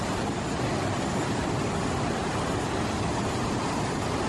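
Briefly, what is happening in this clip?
River water rushing over and between boulders, a steady loud noise.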